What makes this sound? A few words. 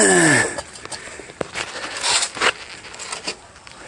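wheel and axle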